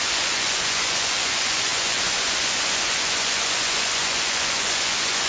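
Steady hiss of an FM radio tuned between stations: wideband FM static from an RTL-SDR (R820T) receiver with no signal on the frequency. A couple of brief clicks sound near the end.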